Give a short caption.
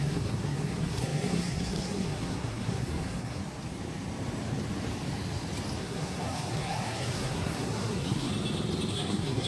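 Steady street traffic noise from passing motor vehicles.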